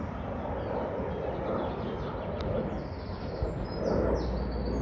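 Outdoor ambience: a steady rumbling noise with a few short, high bird chirps over it about three to four seconds in.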